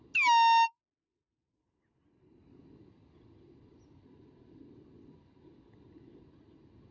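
A single very loud air horn blast, about half a second long, that dips in pitch as it starts and then holds a steady note. The sound cuts out abruptly after it, and a low rumble of outdoor background comes back a second or so later.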